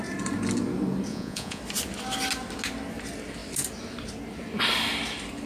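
Small clicks and taps from handling wires and small parts on a rubber work mat, with a short rustle about five seconds in.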